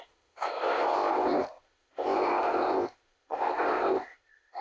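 Goat milk squirting from a hand-squeezed teat into a small steel cup: four hissing streams, each about a second long, at a steady milking rhythm.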